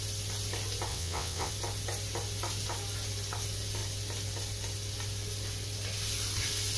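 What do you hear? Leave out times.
Minced garlic sizzling in melted butter in a nonstick frying pan.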